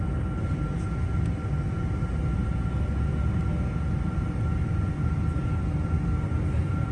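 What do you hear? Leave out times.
Cabin noise of a Boeing 777-200ER heard at the wing: its Rolls-Royce Trent 892 engines idling on the ground, a steady low rumble with a few steady whining tones.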